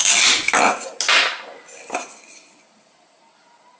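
Velcro ripping apart as a plastic toy knife slices a toy watermelon into two halves: a few loud rasping tears in the first second and a half, then a few light plastic clicks about two seconds in.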